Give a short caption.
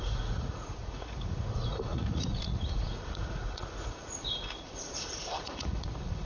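Footsteps on a woodland path, with irregular sharp snaps and crunches of twigs and leaf litter underfoot, over a low rumble of wind buffeting the handheld camera's microphone.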